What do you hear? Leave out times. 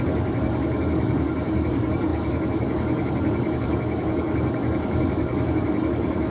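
Steady hum of CT scanner equipment and ventilation in the control room.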